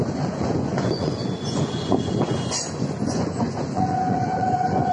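Running noise of an Indian Railways passenger coach, heard from its open doorway: a steady rumble and rattle of wheels on track with scattered clicks. About four seconds in, a steady high tone sets in and holds.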